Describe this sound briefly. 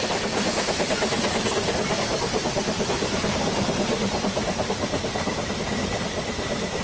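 Narrow-gauge steam locomotives working trains: a steady exhaust and the rattle of coaches passing.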